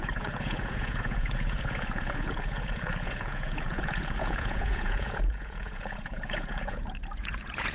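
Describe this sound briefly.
Steady, muffled rush of water against an underwater camera beneath a small boat, with a heavy low rumble.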